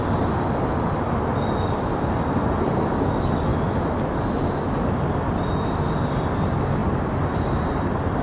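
Wind blowing across the microphone: a steady rushing noise with a deep rumble.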